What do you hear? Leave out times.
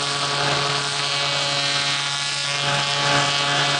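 Model T-28 airplane's motor and propeller running steadily in flight, a pitched hum with a whine above it.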